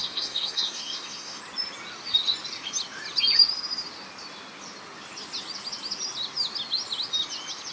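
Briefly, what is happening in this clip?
Small songbirds singing.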